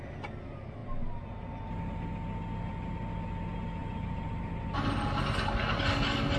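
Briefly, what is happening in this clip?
John Deere tractor engine running steadily, heard from inside the cab while packing silage.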